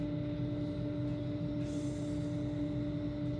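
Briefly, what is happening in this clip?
Wood lathe running at steady speed with a constant motor hum, while a burn wire is pressed into the spinning handle's grooves to scorch lines.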